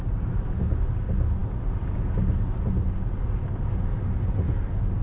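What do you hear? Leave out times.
Steady road and engine noise inside a car's cabin while cruising on a freeway: an even low rumble with no distinct events.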